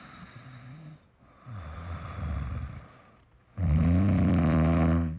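A person snoring: three snores about a second and a half each, the third much louder than the first two.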